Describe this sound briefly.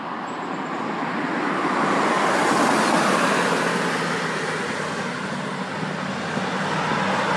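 Several cars passing one after another on a road, their tyre and engine noise swelling and fading as each goes by.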